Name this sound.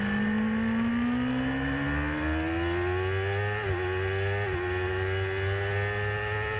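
motorcycle engine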